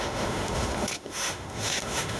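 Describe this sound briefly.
A hand tool digging into and lifting well-rotted horse manure from a wooden compost bay.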